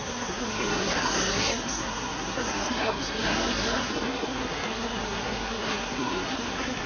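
A diesel locomotive idling with a steady low rumble, with people's voices faintly in the background.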